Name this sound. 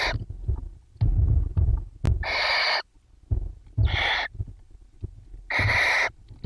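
barn owl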